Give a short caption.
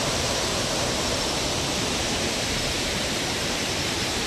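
Steady rush of water tumbling over the rocks of a boulder-strewn forest stream.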